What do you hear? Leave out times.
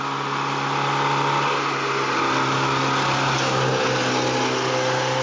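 Fiat 125p rally car's four-cylinder engine running hard through its gears, the pitch rising and falling as it drives by. It is heard over several short passes cut together, the engine sound changing abruptly between them.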